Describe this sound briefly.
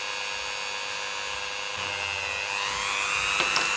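Handheld rotary tool running at high speed with a steady high whine as it sands a metal figurine.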